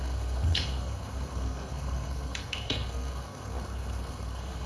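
Chicken, onion and tomato mixture simmering in a wok: a faint steady bubbling with a few sharp pops, three of them close together between two and a half and three seconds in.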